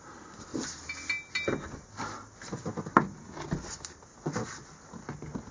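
Irregular light clicks and taps of hands and a handheld camera moving against the fittings of a vehicle cab, with a brief high clink about a second in.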